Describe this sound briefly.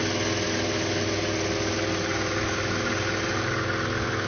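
Engine idling steadily, an even low hum that holds the same speed throughout.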